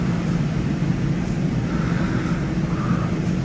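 Steady low hum of room noise, with no distinct event standing out.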